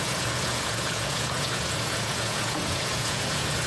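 Sweet-and-sour sauce with vegetable strips simmering in a wok on a gas stove: a steady, gentle sizzling hiss, with a couple of faint clicks.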